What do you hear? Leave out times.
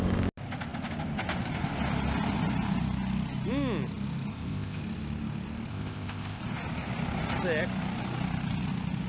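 Onboard sound of a Briggs & Stratton LO206 kart engine, a four-stroke single, running at race speed. Its pitch drops as the kart slows for a corner and climbs again as it accelerates out.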